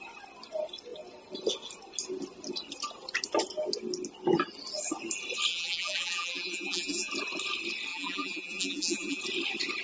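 Water running from a tap into a bathroom sink, starting about halfway through, with small knocks and splashes as hands scoop the water up to rinse a face.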